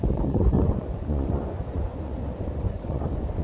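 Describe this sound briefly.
Wind buffeting the microphone.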